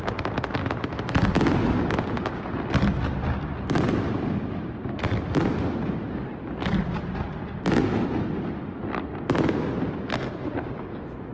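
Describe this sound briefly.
Aerial fireworks display: dense, continuous shell bursts and crackling, with many sharp bangs one after another.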